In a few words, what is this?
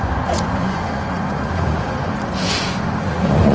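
vehicle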